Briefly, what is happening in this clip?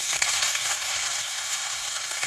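Chopped ginger and garlic pieces sizzling in hot oil in a steel kadhai, with a steady fine crackle, while a metal ladle stirs them.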